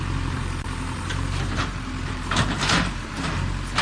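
JCB backhoe loader's diesel engine running steadily, with a few sharp knocks as the bucket works the brick rubble, about two and a half and three seconds in and again near the end.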